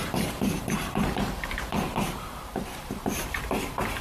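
Chalk writing on a blackboard: an irregular run of short taps and scratches, a few a second.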